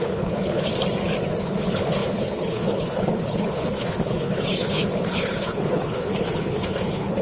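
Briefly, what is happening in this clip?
Steady rush and slap of choppy river water against a small wooden boat, with wind.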